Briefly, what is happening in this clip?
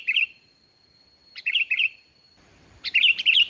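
Sooty-headed bulbul singing.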